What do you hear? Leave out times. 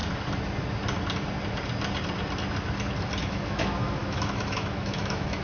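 Scattered light clicks and taps of hand work around a Mitsubishi Canter double-cab truck's cab, including the rear door being opened.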